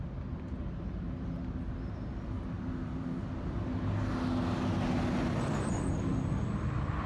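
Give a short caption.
Street traffic: a car passes close by.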